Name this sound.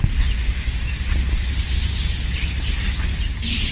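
birds and stream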